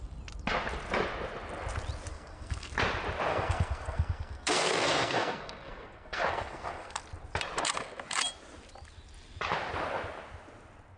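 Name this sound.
rifle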